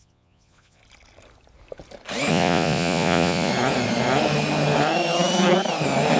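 Makita cordless drill spinning a groundbait whisk in a plastic bucket of damp groundbait. It starts about one and a half seconds in after a near-quiet stretch and runs steadily, its motor pitch wavering slightly as the whisk churns the mix.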